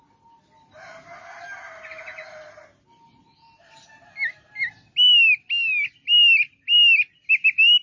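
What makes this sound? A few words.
bird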